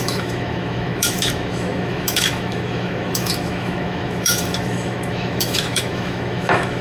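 Utensil clicking and scraping against a bowl, a scattering of light clicks with two louder knocks near the end. A steady low hum runs underneath from the microwave oven.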